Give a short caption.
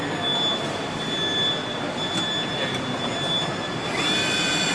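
Car-assembly factory machinery running.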